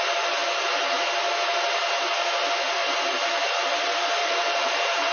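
Silverfish 28MH Litecoin ASIC miner running, its cooling fans making a loud, steady rushing noise with a faint steady whine in it, measured at about 63 dB.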